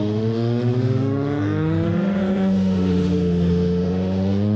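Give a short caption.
Motorcycle engines passing one after another, revving hard through the gears.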